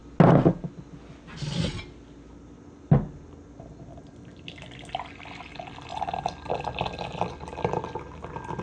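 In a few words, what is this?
pouring coffee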